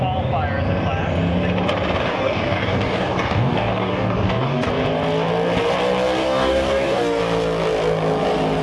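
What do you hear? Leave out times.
Outlaw 10.5 drag cars making a pass.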